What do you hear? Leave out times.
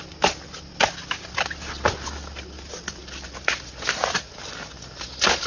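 Dry twigs and bamboo litter snapping and crackling over a light rustle of dry leaves, as someone moves and works through the undergrowth. The sharp snaps come irregularly.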